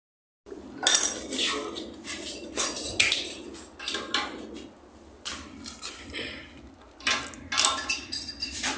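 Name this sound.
toilet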